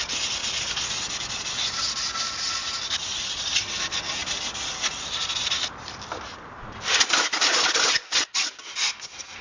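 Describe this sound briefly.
Compressed air from a blow gun hissing over a cleaned engine block: a steady hiss broken by a few short pauses.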